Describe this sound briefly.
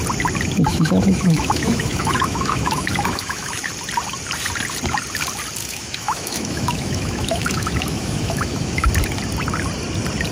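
Water dripping and trickling off a wet cast net held up out of the water.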